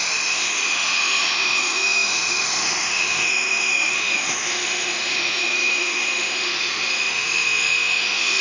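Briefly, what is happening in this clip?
Hecht 745 electric garden tiller running, its motor and worm gearbox giving a steady high whine over the rasp of the tines churning loose soil.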